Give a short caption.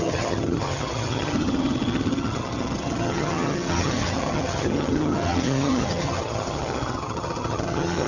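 Enduro dirt bike engine revving up and down again and again as the throttle is worked climbing a rutted dirt trail.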